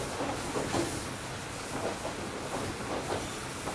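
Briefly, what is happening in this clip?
Running sound inside a KiHa 38 diesel railcar, heard from above its DMF13HS diesel engine. The engine runs under power with a steady note.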